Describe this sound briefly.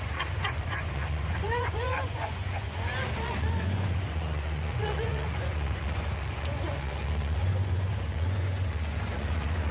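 Honda Pioneer 1000 side-by-side running steadily with a low engine rumble as it drives through a creek, with water splashing around the wheels.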